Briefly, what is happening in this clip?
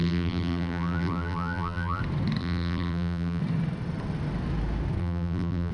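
Steady city road traffic noise, heard from a bike moving with the traffic.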